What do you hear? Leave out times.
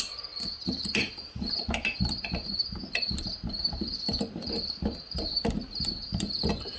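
Quarter-inch nut driver turning the crankcase bolts on a McCulloch Pro Mac 850 chainsaw engine block, giving faint scattered metal clicks and taps.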